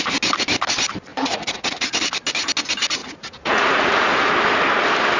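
Cordless drill backing the tension rods out of a snare drum's lugs: a quick clatter of metal clicks and rattles for about three and a half seconds, then a steady rasping run of about three seconds that cuts off suddenly.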